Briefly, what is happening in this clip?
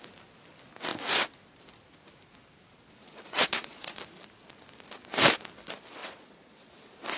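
Rustling and crackling handling noise.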